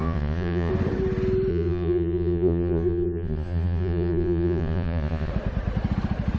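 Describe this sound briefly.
Jawa motorcycle's single-cylinder engine running at low revs with an even exhaust beat as the bike idles and creeps along at walking pace.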